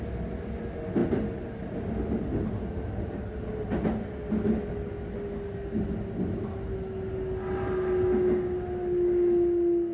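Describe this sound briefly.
Keikyu 600 series train's Mitsubishi GTO-VVVF inverter sounding in several steadily falling tones as the train slows under braking, heard inside the passenger car.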